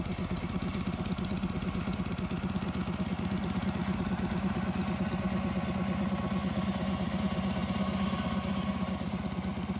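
Iwata portable air compressor's Robin petrol engine running steadily, driving the pump as it fills the 165-litre tank with air.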